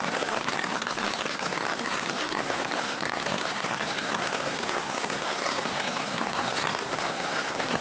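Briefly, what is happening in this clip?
Steady rain falling: a dense run of small drop ticks over an even hiss.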